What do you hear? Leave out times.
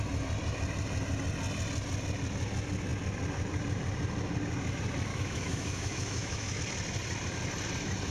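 A diesel-hauled passenger train passing close by: steady locomotive engine rumble and carriage wheels rolling over the rails.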